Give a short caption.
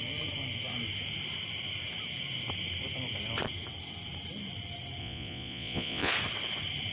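Steady, high-pitched chorus of night insects such as crickets.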